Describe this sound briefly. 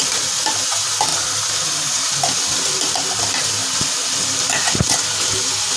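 Soya chaap and tomato masala sizzling steadily in a frying pan while onion paste is spooned in from a mixer jar.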